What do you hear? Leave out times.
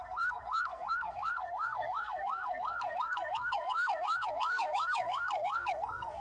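Vehicle siren on a rapid yelp.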